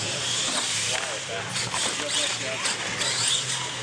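Radio-controlled monster truck driving on a concrete floor: electric motor whining up and down with the throttle and tyres scrubbing, with voices in the background.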